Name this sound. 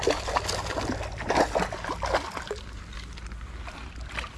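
fish splashing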